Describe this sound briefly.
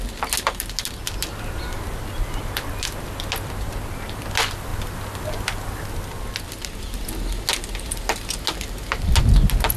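Wood fire of kindling and logs crackling and popping in a brick wood-fired oven, with sharp snaps scattered irregularly throughout.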